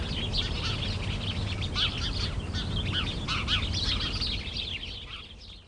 Rue de l'Église, Chindrieux, France - Moineaux
Piailleries de moineaux dans un massif de bambous.